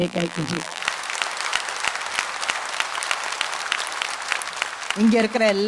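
Audience applauding: many hands clapping for about four seconds, between stretches of amplified speech at the start and near the end.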